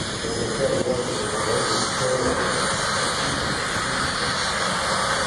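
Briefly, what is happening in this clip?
Jet-powered drag racing car's turbine engine running as it launches down the strip, a loud, steady noise.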